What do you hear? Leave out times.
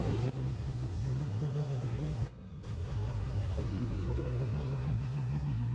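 Gas string trimmer running at working speed, cutting grass and edging the turf along a concrete walkway. The engine's steady note changes abruptly a few times.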